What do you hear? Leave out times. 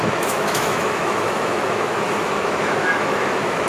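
R32 subway train standing in the station with its doors open, a steady rumble from the train and station.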